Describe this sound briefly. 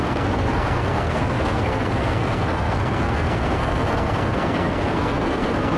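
Steady rush of airflow and cabin noise inside an aircraft in flight, even and unbroken throughout.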